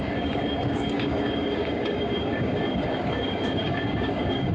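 A train at a station platform: a steady rumble and hiss with a thin, high whine held over it.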